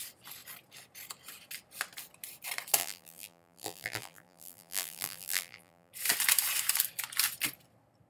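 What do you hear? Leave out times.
Scissors snipping through paper in a run of short, irregular cuts.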